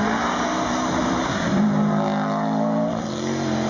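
Subaru rally car's flat-four engine accelerating hard past on a gravel stage. The engine note climbs, drops at a gear change about two seconds in, then holds high again.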